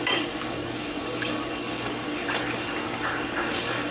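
Metal fork and knife clinking on a ceramic plate while cutting through a stack of soufflé pancakes: one sharp clink about a quarter second in, then a few faint ticks, over quiet room tone.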